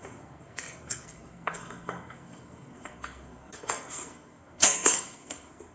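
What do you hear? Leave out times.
Bicycle crankset and chain being handled: irregular metal clicks and clacks.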